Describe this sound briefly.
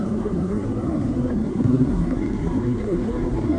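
Smeg mini electric kettle heating a minimum fill of water: a steady low rumble and hiss from the water.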